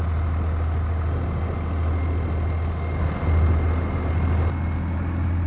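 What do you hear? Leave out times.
IHC 633 tractor's diesel engine running steadily with a deep, even hum.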